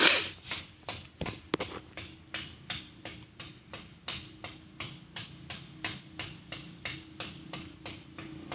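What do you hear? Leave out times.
Oil dripping from a car-wash pressure pump's crankcase drain into a container held beneath it.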